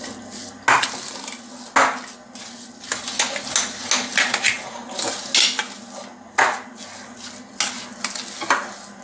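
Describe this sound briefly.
Metal fork stirring and mashing a thick potato mixture in a glass bowl, with irregular sharp clinks and scrapes of the fork against the glass.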